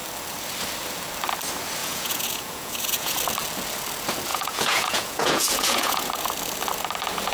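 Irregular clicks, knocks and crackles of a person moving about, handling the camera and flashlight, over a faint room hiss, densest and loudest about four and a half to five and a half seconds in.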